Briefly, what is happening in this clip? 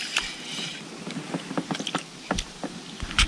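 Rustling and handling noises in an inflatable boat pressed into dry reeds, with light water sloshing and scattered small clicks.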